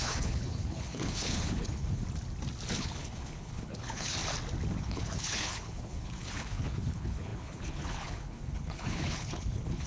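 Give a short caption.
Wind rumbling on the microphone over open water.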